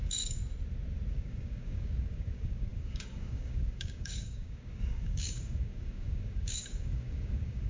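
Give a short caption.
Ratchet wrench on a long extension clicking in short strokes as a bolt holding a plate is snugged down, only hand-tight so the plate does not bend: about ten sharp separate clicks at uneven spacing. A steady low rumble runs underneath.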